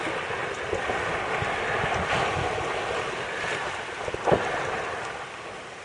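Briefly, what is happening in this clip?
Wind on the microphone and sea water washing around a drifting sailboat, a steady rushing noise that slowly fades.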